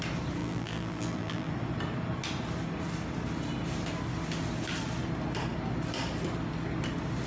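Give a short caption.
Metal spatulas scraping, tapping and clicking on the frozen steel plate of a rolled-ice-cream cold pan as the ice cream is spread and scored into a thin sheet. The clicks are scattered and irregular, a dozen or so.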